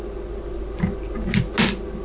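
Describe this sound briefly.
Small clicks and rattles of alligator-clip test leads and an oscilloscope probe clip being unclipped and handled while an inductor is swapped out of the test circuit. About ten soft, separate clicks.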